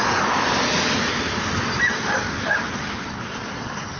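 Steady outdoor street noise, with a few faint, short, high calls about two seconds in.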